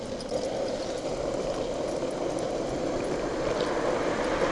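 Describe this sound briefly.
Longboard wheels rolling on asphalt at speed, a steady rumble that grows gradually louder as the board picks up speed.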